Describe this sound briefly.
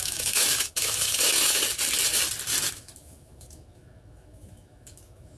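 Plastic packaging crinkling and tearing as it is pulled open by hand.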